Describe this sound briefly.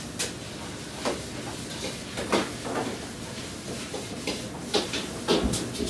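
Kitchen background clatter: scattered knocks and clicks of dishes and utensils over a steady noise.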